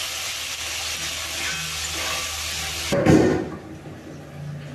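A steady sizzling hiss that drops sharply about three seconds in and fades out over the next two seconds.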